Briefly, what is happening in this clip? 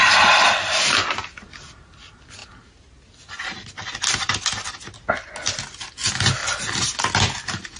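Heavy tea-stained mixed-media paper being torn along a tear ruler, in a run of short, irregular rips with brief pauses between them.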